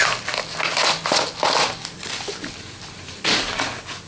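Paper wrapping and packaging crinkling and rustling in short, irregular bursts as it is handled and unfolded by hand.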